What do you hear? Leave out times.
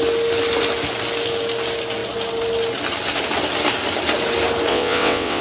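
Upright vacuum cleaner running over carpet with a steady motor whine, sucking up piles of small debris that click and rattle through it.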